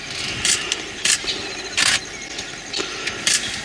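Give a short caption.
Camera shutter clicks, about half a dozen at irregular intervals.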